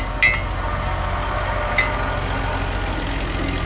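An engine idling steadily with a low, even hum. A sharp click about half a second in and a lighter one about two seconds in come from small parts being handled.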